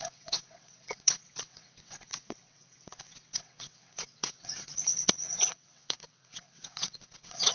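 A small hand knife scraping and cutting into soil and grass, with grass being pulled by hand: irregular crunching clicks and short scrapes.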